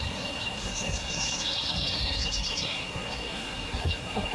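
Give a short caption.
Songbirds chirping and trilling.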